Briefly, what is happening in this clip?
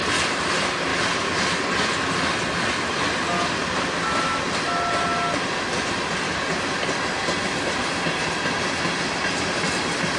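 Freight cars (covered hoppers and tank cars) rolling past, their wheels clicking over the rail joints in a steady clickety-clack.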